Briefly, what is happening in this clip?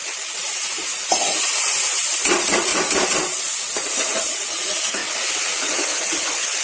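Soaked rice and moong dal sizzling in hot ghee in a pressure cooker pan, stirred with a metal slotted spoon.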